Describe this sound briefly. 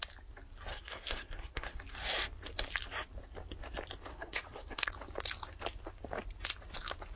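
Close-miked eating of soft pastry buns: steady biting and chewing with many small crunches and crackles.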